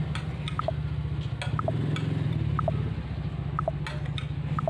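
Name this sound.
timer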